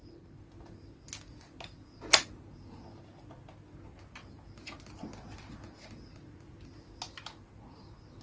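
Hard plastic clicks and knocks as a toy transformation belt buckle (a replica Kamen Rider Amazons Driver) is handled and turned over, its grip handle twisted. The clicks come in small groups, the loudest about two seconds in and two more near the end.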